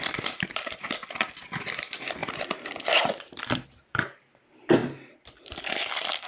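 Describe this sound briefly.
A cardboard hockey-card hobby box being handled and opened, with scattered scratches and taps.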